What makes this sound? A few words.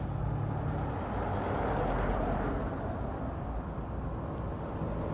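truck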